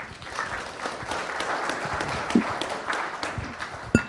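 Audience applauding. It starts suddenly and thins out near the end.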